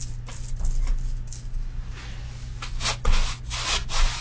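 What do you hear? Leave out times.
A flat paintbrush scrubbing back and forth on a stretched canvas.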